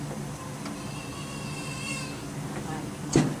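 A newborn baby gives a faint, thin, high-pitched whimper about a second in, over a steady low hum. A sharp knock near the end is the loudest sound.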